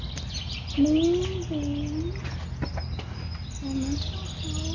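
Small birds chirping: short high chirps scattered through, over a steady low background rumble. A few short hummed or murmured voice sounds come and go between them.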